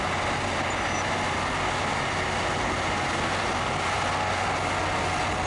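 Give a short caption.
Crawler bulldozer's diesel engine running steadily as it pushes soil.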